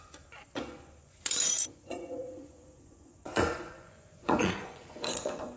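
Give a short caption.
A hand ratchet wrench clicking on a mower blade bolt, in short separate runs, with sharp metal clanks of tools against the steel mower deck.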